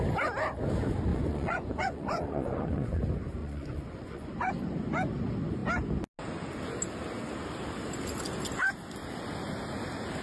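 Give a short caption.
Dogs yipping and barking in play, short high calls in small runs of two or three, over steady wind and surf noise.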